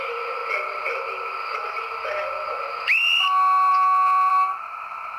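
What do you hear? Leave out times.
Märklin model diesel locomotive's sound decoder playing through its small speaker: a steady diesel engine hum.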